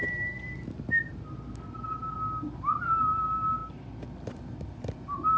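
A person whistling a short tune of a few held notes with quick upward slides between them, in three phrases.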